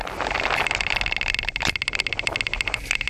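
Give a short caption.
Riding a bicycle on an asphalt path.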